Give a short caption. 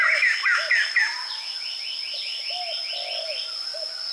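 Woodland birds calling and trilling.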